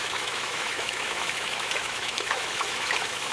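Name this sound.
water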